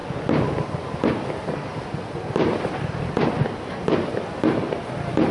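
Aerial fireworks shells bursting: about seven sharp bangs at uneven intervals under a second and a half apart, each trailing off in an echo.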